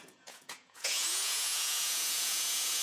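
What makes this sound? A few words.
grinder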